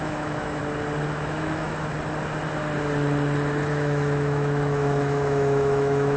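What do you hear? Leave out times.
Electric motor and propeller of an RC Corsair F4U model plane humming in flight, a steady tone with overtones.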